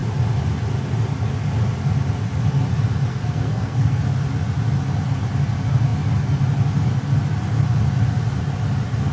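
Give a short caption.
Steady low hum of a kitchen fan.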